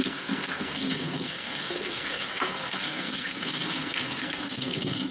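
Tap water running into a sink while parts are rinsed under it, with a couple of light knocks. The water cuts off abruptly near the end.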